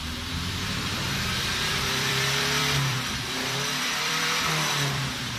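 Nissan A15 carburetted four-cylinder engine being revved twice, its pitch climbing and falling back each time, while a homemade soft-cut rev limiter is tested. The limiter does not cut in.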